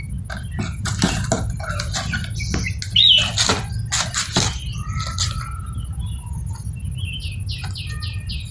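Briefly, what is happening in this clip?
Young chickens cheeping in short high chirps.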